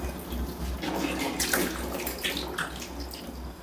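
Bath water splashing and trickling as a baby is washed by hand over a basin, in small irregular splashes.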